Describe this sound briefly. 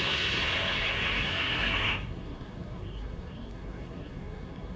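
Sub-ohm vape with a 0.1-ohm coil fired through a long draw.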